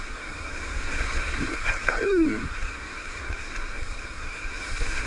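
Whitewater rapids rushing loudly around a kayak, with spray hitting the camera. About halfway through a voice gives one short cry that falls in pitch, and near the end there is a loud splash.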